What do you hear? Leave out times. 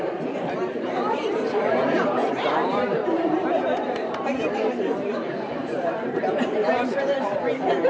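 A congregation chatting and greeting one another, many voices talking over each other at once in a church sanctuary.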